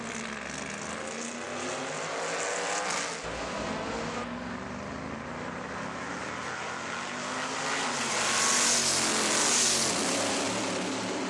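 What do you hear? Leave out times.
Corvette C6R GT race cars' V8 engines passing at racing speed, the engine note repeatedly climbing and dropping as they accelerate, shift and lift for corners.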